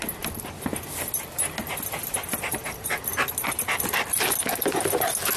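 Dog panting in short, quick breaths, getting louder near the end.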